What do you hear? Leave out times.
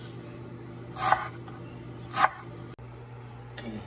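Chef's knife chopping fresh dill and herbs on a bamboo cutting board.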